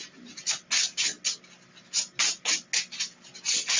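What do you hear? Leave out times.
A tarot deck being shuffled by hand, overhand style: a rapid, irregular run of short papery card slaps and flicks.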